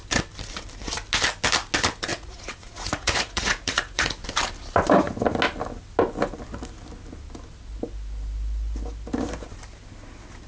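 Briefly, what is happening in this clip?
A deck of oracle cards being shuffled by hand.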